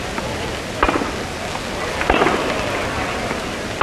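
A tennis ball struck by rackets during a rally: three sharp pocks, about a second and a half apart, over the steady hiss of an old film soundtrack.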